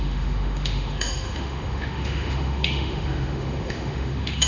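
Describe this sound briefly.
Wooden chopsticks clinking against ceramic bowls and a metal tray while eating, a handful of short light clinks.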